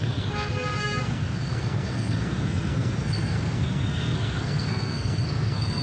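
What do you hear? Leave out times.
Busy city street traffic with a steady rumble and several short vehicle horn toots.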